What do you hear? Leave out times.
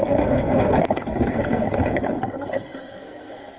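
Scuba diver breathing underwater through a regulator.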